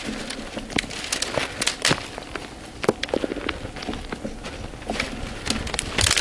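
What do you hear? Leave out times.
Small fire of dry twigs and split kindling catching, with sparse crackles and a few sharp pops.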